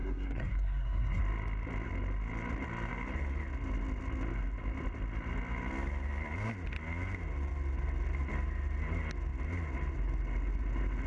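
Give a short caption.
2022 Husqvarna TE300i two-stroke fuel-injected dirt bike engine running under riding load, the revs rising and falling again and again as it is ridden, heard close up from a camera mounted on the bike. A few sharp knocks come through along the way.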